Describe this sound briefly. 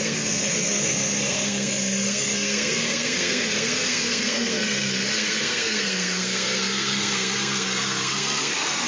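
John Deere pulling tractor's turbocharged diesel engine running flat out under load as it drags the weight sled, its pitch wavering during the pull.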